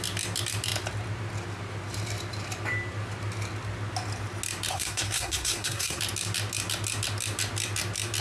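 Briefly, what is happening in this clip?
Hakko automatic solder-feed soldering iron's feed mechanism clicking rapidly and evenly as it is worked to push solder wire out to the tip.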